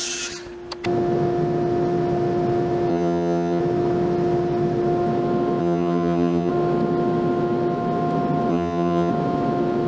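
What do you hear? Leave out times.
A woodworking power tool running with a steady high-pitched hum.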